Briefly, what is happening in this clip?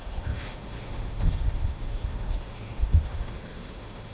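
Crickets trilling steadily in a high continuous chorus.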